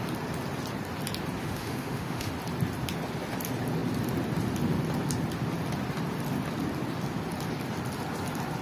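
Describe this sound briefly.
Steady rain falling on a flat tiled rooftop, a continuous hiss with scattered sharper taps of single drops landing close by.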